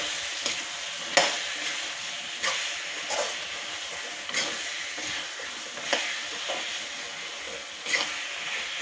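Potatoes and badi frying in oily masala in a metal kadai while a metal spatula stirs them: a steady sizzle broken by scrapes and knocks of the spatula against the pan every second or so, the loudest about one and a half seconds in.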